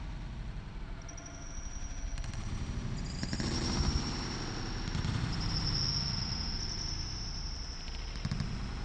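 Indoor basketball game: players' running footsteps and a dribbled ball thudding on the gym floor, echoing in the hall, with high sneaker squeaks on the court that come and go.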